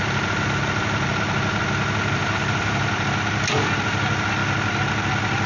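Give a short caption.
Mini excavator's diesel engine running steadily as its arm lifts a concrete mixer.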